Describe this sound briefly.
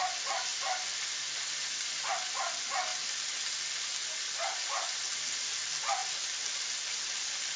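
Vegetables sizzling steadily in an oiled wok.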